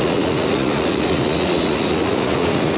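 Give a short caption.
R160A subway train with Alstom propulsion pulling out of the station and running past.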